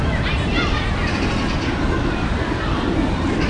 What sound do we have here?
Soundscapes > Nature
Ambient park sounds recorded on a sunny Saturday evening in late spring.